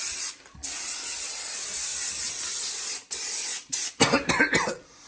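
Aerosol can of foam upholstery cleaner spraying in long hisses onto fabric, broken by a short pause, then a few short uneven spurts about four seconds in as the can runs nearly empty.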